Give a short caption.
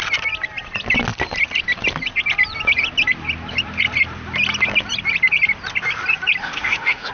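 A flock of young game fowl chicks peeping rapidly and continuously.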